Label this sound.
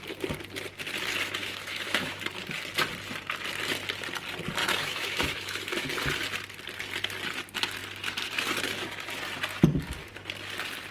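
water tap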